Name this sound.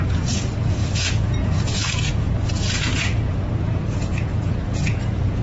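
scissors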